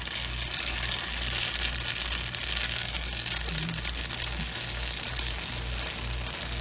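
Egg rolls frying in hot oil in a skillet: steady sizzling with many small crackling pops.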